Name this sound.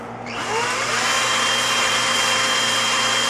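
drill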